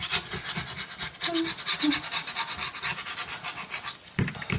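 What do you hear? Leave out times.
Paper card being handled and pressed on a cutting mat while glue is squeezed onto it: faint rustling and scratching.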